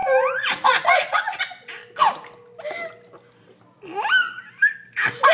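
Baby laughing and squealing in bursts, with a short lull a little past the middle before the laughter starts again.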